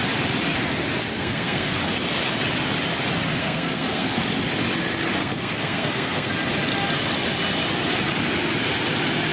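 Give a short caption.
Heavy rain pouring steadily, with traffic on a wet road: auto-rickshaw and motorcycle engines running and tyres hissing through standing water.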